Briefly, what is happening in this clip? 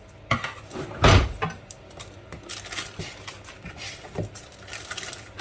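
Crinkling and rustling of a baking-mix packet being handled and cut open with scissors over a plastic mixing bowl, with scattered light clicks and taps.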